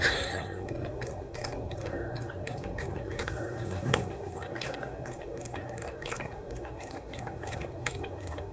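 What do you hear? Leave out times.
A cat lapping water from a glass fishbowl.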